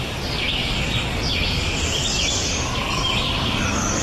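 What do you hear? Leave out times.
Dawn chorus of forest songbirds: many overlapping high chirps and trills.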